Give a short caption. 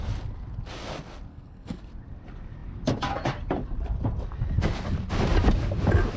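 Wind buffeting the microphone, with irregular knocks, clatter and rustling as rubbish is handled in and around a wheelie bin.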